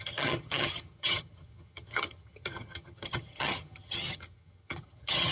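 Makita cordless power driver running in short bursts as it backs out screws, with a longer half-second run near the end.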